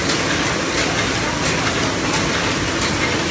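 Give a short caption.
LH-800E automatic die-cutting machine running: a steady mechanical din with a regular ticking clatter as it feeds and cuts sheets.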